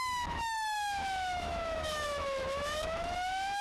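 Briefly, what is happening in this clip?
Ambulance's own siren wailing loudly.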